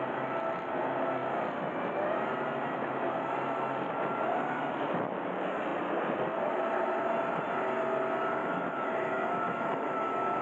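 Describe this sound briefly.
A powerboat's engine running hard at speed, its note climbing slowly and steadily, over a loud rush of wind and water on the onboard microphone.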